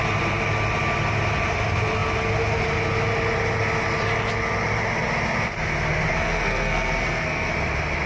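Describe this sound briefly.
Caterpillar 777 haul truck's diesel engine running while driving, heard inside the cab as a steady hum.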